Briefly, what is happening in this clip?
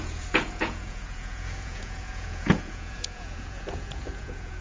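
Scattered sharp clicks and knocks from a plastic bottle being handled as soapy water is poured over a steel pipe elbow joint.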